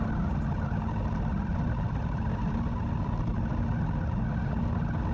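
Radio-controlled car driving over coarse asphalt, heard from a camera mounted on the car itself. A loud, steady rumble of its wheels and drivetrain on the rough surface.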